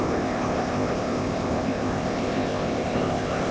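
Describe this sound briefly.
Ocean surf breaking and washing up a sandy beach, with wind gusting on the microphone in low rumbles.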